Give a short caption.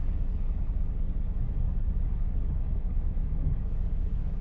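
Scania truck's engine and road noise heard from inside the cab while driving: a steady low rumble, with three brief, faint high-pitched sounds scattered through it.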